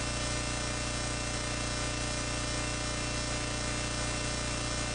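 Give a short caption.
Steady electrical hum with a buzz, unchanging throughout.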